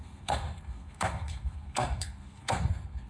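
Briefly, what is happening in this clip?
Stiletto heels stamping on toy cars and a tiled floor.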